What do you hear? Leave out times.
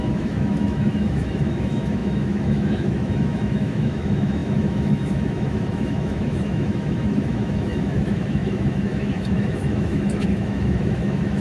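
Airliner cabin noise in the climb: the steady drone of the engines and airflow heard from inside the passenger cabin, deep and even.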